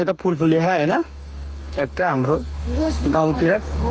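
People talking, with a steady low rumble underneath from about a second in.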